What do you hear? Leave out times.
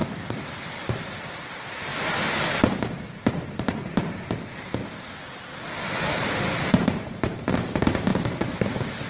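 Fireworks display: volley after volley of shells bursting in sharp bangs and crackles, with swells of hissing noise between the volleys.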